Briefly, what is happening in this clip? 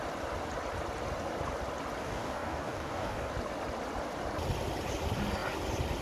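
Shallow river rushing over rocks and small rapids: a steady hiss of running water whose tone changes abruptly a few times.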